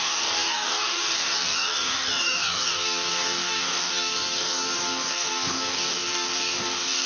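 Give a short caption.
Bajaj Pulsar 200 NS single-cylinder four-stroke engine at racing revs, heard from onboard, its pitch climbing through the gears and dropping sharply on shifts and braking for corners, with a steady rush of wind noise.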